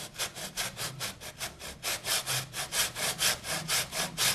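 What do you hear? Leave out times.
Handsaw, its blade held flat, cutting through the foot of a wooden door casing in steady back-and-forth strokes, undercutting it to tile height so a floor tile can slide beneath.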